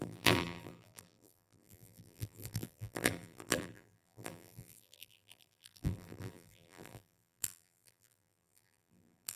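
Perforated metal construction-kit strips and a small electric motor being handled and fitted onto a model truck chassis: irregular clicks, clinks and light knocks, with a few sharp single clicks near the end.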